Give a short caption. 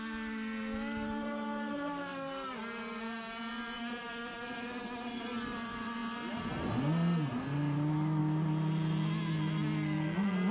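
Gasoline RC powerboat with a two-stroke chainsaw-type engine running at speed, its high engine note rising and falling as the throttle and distance change.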